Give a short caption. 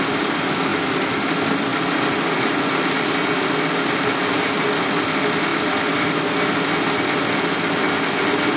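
Benchtop metal lathe running steadily with its three-jaw chuck spinning, a constant motor hum with a faint whine over it.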